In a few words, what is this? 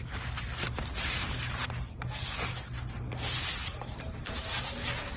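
flatbread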